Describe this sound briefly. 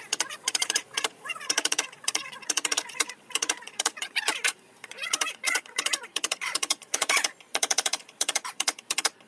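Hammer striking a wood chisel, driving it into a teak panel: quick runs of sharp taps with short pauses between them.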